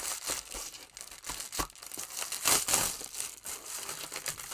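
Plastic mailer bag being torn open by hand and crinkled, in irregular rips and crackles, the loudest one about halfway through.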